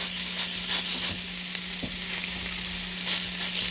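Raw maple venison breakfast sausage patties frying in a hot cast-iron skillet: a steady high sizzle with many small crackles and pops.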